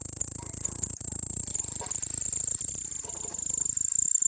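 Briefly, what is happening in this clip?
Male cricket stridulating with its wings raised, rubbing them together to make a high, steady, very fast-pulsed trill.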